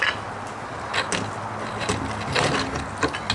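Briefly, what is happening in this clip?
Hand tools and metal parts of an old Homelite ZIP chainsaw clinking, knocking and scraping as it is handled for restoration. Scattered separate knocks.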